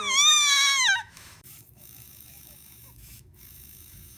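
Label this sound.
baby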